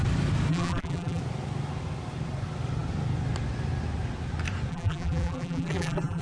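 A steady low mechanical hum, like an engine running, with a few short clicks and taps, more of them near the end.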